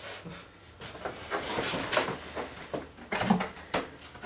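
Cardboard shipping box being opened by hand: tape giving way and the flaps pulled back, with irregular scraping, rustling and sharp cardboard knocks starting about a second in.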